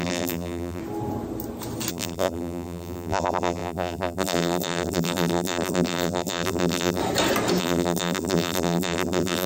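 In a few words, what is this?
sewing machine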